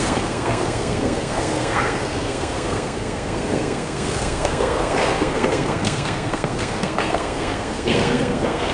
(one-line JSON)
{"title": "Parroquia Nostra señora de Nuria", "date": "2011-01-17 13:04:00", "description": "Eucharistic celebration of the Roman Catholic Church on a conventional monday.", "latitude": "41.39", "longitude": "2.15", "altitude": "68", "timezone": "Europe/Madrid"}